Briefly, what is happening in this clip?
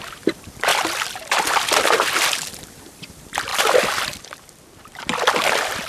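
A hooked bonefish splashing at the surface beside the boat, in four separate bursts of splashing with short quiet gaps between them.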